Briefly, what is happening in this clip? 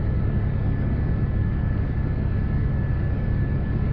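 Helicopter running steadily: a loud, even drone with a thin, steady high whine over it.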